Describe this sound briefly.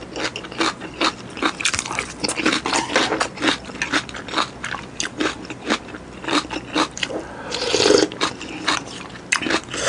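Close-miked chewing and crunching of beef bulgogi and cubed radish kimchi (kkakdugi), with many irregular wet mouth clicks.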